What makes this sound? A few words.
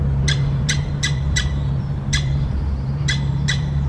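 prairie dog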